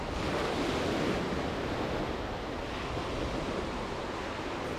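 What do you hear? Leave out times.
Small ocean waves breaking and washing up a sandy beach close by.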